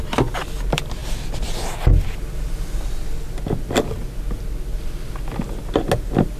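Plastic clicks and knocks of a Ford Bronco Sport's interior trim being handled: the sun visor's vanity mirror cover and the visor are pushed shut, with one heavier thump about two seconds in, then more clicks from the overhead console a few seconds later.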